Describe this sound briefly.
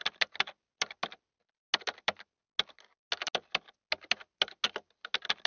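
Typing on keys: quick runs of sharp key clicks in irregular bursts, separated by dead silence.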